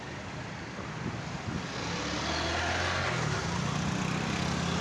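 Street traffic, with a small motorcycle's engine running close by. The noise swells as a vehicle passes, loudest about three seconds in, and the engine's steady hum carries on after it.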